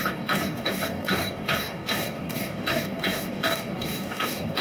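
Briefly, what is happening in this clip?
Slag being chipped off fresh stick-weld beads on a steel plate with a pointed chipping hammer: sharp metallic taps and clinks.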